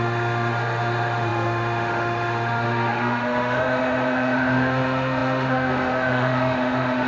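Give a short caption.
An RC model boat's motor running steadily under way, picked up by the camera on the boat itself.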